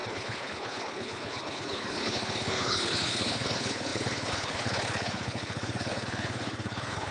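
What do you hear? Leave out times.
A motor vehicle engine idling close by, with a steady low throb, while road traffic passes.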